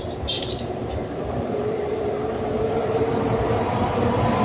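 A short flurry of light metal clinks about half a second in, kitchen utensils or yakitori skewers being handled at the grill. Then a steady background sound with faint held tones grows slowly louder.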